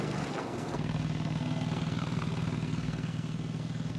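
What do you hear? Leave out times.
Alfa Romeo Giulia GTA M's twin-turbo V6 through its Akrapovic titanium exhaust.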